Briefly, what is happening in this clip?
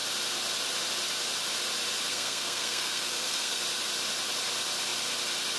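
Coote 72-inch belt grinder running with a hardened CPM154 stainless knife blade pressed against the belt on the contact wheel: a steady, even hiss of abrasive grinding the steel bevel over the machine's hum.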